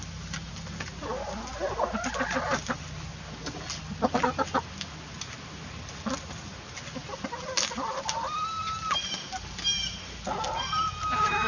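Domestic hens clucking softly while feeding on broccoli leaves: short calls in the first half, then two longer, drawn-out calls in the second half, over scattered light ticks of pecking.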